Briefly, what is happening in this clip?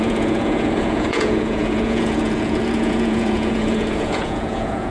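NRT-Pro BS250 10-inch bandsaw running with a steady hum.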